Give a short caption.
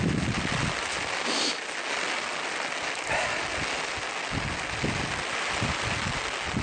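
Steady hiss of falling rain, with irregular low thumps of footsteps wading through tall wet meadow grass.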